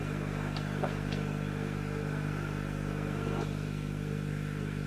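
Steady low hum of room tone, with a few faint ticks.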